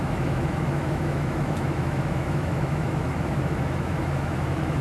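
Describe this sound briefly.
Steady low drone inside the cabin of a Boeing 737-700 in flight, from its CFM56-7B turbofan engines and the air rushing past the fuselage.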